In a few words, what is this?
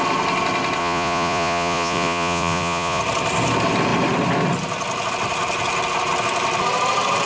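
lathe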